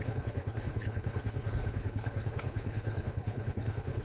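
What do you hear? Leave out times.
A small engine idling steadily with a rapid, even low putter. Short high chirps recur faintly over it.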